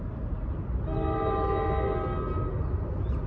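Horn of an approaching NJ Transit commuter train sounding one blast of several tones together, starting about half a second in and lasting about a second and a half, over a low steady rumble.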